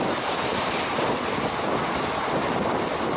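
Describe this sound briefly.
Wheels of ICF passenger coaches clacking over rail joints, heard from on board a moving express train.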